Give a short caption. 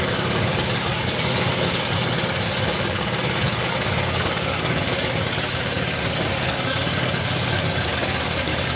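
A small fishing boat's engine running steadily at a constant speed, with a dense, even drone.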